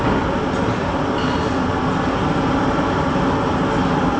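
Industrial gas burners running with a steady, loud rushing noise as they bake iron frying-pan bodies red-hot, the heat treatment that forms the pans' blackened oxide film.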